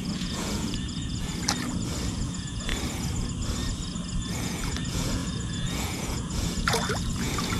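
Water sloshing and trickling, with a few small splashes and clicks.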